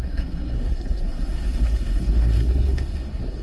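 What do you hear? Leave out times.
Car driving on a forest road.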